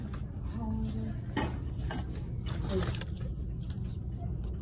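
Shop background noise: a steady low hum with faint distant voices, and one sharp clack of something hard knocked or handled about one and a half seconds in.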